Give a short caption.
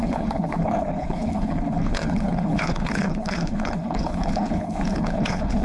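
Wind rushing over the microphone and tyres rumbling on a dirt trail as a rigid early-1990s Marin mountain bike without suspension is ridden.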